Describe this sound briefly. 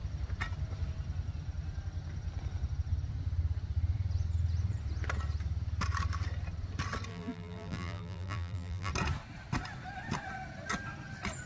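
Hand-tool chopping: scattered sharp knocks.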